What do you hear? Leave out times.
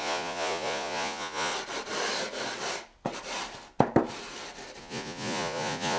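A steel trowel and a hand float scraping and rubbing over a sand-and-cement deck mud bed as the shower floor is floated smooth.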